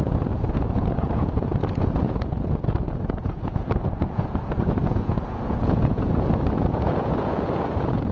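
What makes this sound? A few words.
car engine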